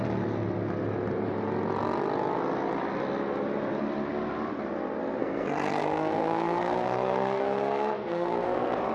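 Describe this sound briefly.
Several racing motorcycle engines revving hard and overlapping, each note climbing in pitch and dropping back at every gear change as the bikes accelerate and brake around the circuit.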